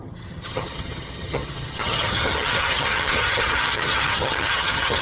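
Water thrown onto the hot stones of a wood-burning tent-sauna stove, sizzling into steam. A few clicks and a soft hiss at first, then a loud, steady hiss sets in about one and a half seconds in.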